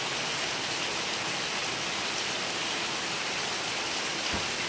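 Steady rain falling, an even hiss, with one brief low thump near the end.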